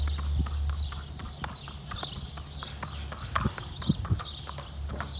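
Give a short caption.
A horse's hooves clip-clopping on asphalt as it is led at a walk, a steady run of light hoof strikes.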